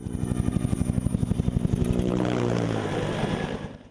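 Helicopter with its rotor beating rapidly, about ten beats a second, over a steady engine whine. The beating fades after about two seconds, the whine sinks slightly in pitch, and the sound dies away at the end.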